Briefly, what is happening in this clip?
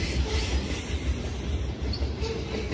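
Freight cars of a mixed freight train rolling past: a steady rumble and clatter of steel wheels on the rails, with a high-pitched wheel squeal rising now and then.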